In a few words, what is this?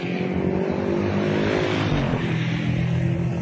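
vehicle engine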